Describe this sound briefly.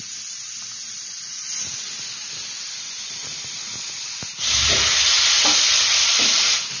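Marinated chicken leg pieces sizzling as they fry in oil on a hot iron dosa griddle.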